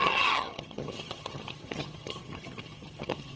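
A group of young children's voices calling out together for a moment at the start, then light scattered footsteps and shuffling on a wooden stage floor as the children move into new places.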